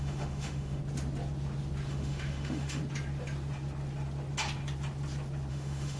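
A steady low hum during a pause in speech, with a few faint light clicks and one sharper click about four and a half seconds in.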